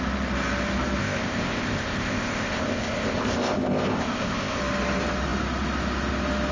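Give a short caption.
Caterpillar 426 backhoe loader's diesel engine running steadily while the backhoe arm is worked.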